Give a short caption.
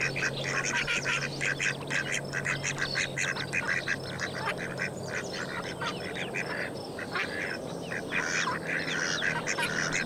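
A flock of domestic ducks quacking and chattering in rapid, overlapping calls.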